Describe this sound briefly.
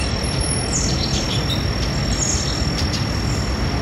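Outdoor woodland-edge ambience: small birds chirping now and then over a steady high insect drone and a low background hum.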